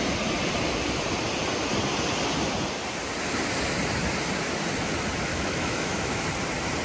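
Ocean surf breaking on the shore below, a steady wash of noise, with some wind on the microphone.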